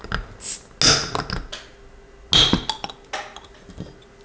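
Several sharp clicks and clinks of tableware and food containers being handled on the table, the two loudest about a second and a half apart, each ringing briefly.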